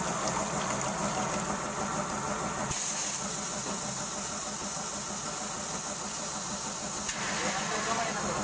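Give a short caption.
PVC pipe socketing machine running with a steady hum, while cooling water hisses from its coolant nozzles onto the pipe on the forming mandrel. The tone of the hum and hiss shifts abruptly a few times.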